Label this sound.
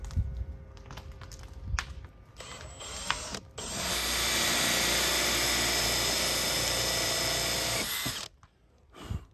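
drill and miter saw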